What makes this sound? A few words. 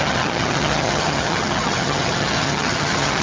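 waves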